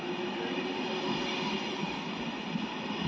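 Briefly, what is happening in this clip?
SNCF TGV inOui double-deck high-speed trainset pulling out and gathering speed past the platform.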